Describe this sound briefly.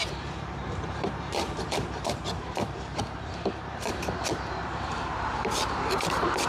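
Knife chopping a red onion on a cutting board.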